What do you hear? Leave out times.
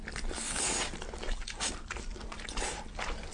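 Close-miked biting and chewing of glazed roasted chicken wings: wet, sticky smacks and clicks of mouths, lips and meat, with many short sharp snaps throughout.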